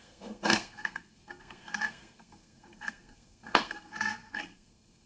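Handling noise: a few separate sharp clicks and knocks of hard objects being moved about, some with a short rattle. The loudest comes right at the start and another about three and a half seconds in.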